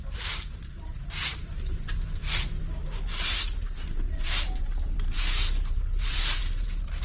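Short hand broom of dry stalks swept in strokes across brick paving, brushing up fallen leaves: a regular swish about once a second.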